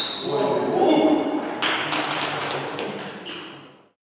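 Table tennis ball struck by bats faced with SPINLORD Irbis II max rubber and bouncing on the table during a rally: sharp pings ringing in a large hall. A voice is heard briefly about half a second in, and the sound fades out near the end.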